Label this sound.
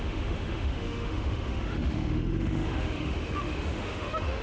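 car engine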